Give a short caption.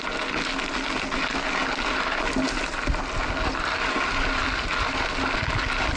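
Mountain bike rolling along a dirt road: a steady crunch of tyres on gravel, with many small clicks and rattles from the bike and a few low knocks over bumps.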